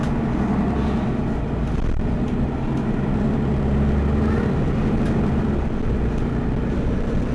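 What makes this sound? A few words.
bus engine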